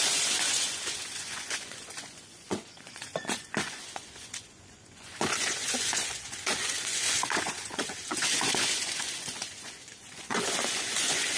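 Oil palm fronds being cut with a sickle on a long pole: scattered sharp cracks and crunching with rustling of the fronds, strokes coming a second or more apart and several in quick succession near the middle.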